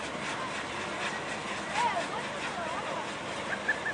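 A pole-mounted firework fountain burning with a steady hiss and dense crackle of sparks, with a louder pop about two seconds in and another near the end.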